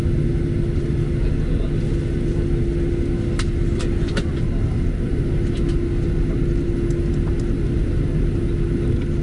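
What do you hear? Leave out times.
Cabin noise of a Boeing 737-800 taxiing with its CFM56-7B turbofans at low power, heard from a seat over the wing: a steady rumble with a constant hum.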